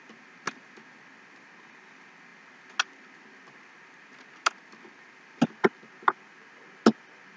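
Computer mouse clicking: seven sharp single clicks at irregular intervals, the last four louder and closer together.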